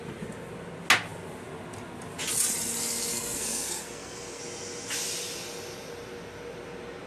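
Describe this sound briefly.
Metro-North M7 railcar toilet flushing: rinse water hissing into the stainless-steel bowl in several separate bursts that start and stop.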